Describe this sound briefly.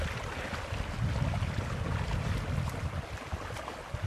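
Steady rush of flowing water, with wind gusting on the microphone in low rumbles.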